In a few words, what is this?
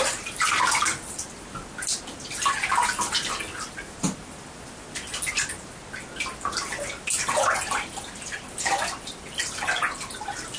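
bathtub water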